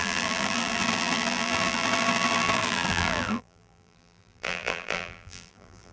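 Electric food processor running steadily as it blends chickpeas and tahini into hummus, then winding down and stopping about three and a half seconds in. A few short clicks follow about a second later.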